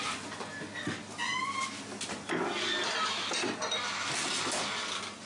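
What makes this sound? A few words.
ice shaver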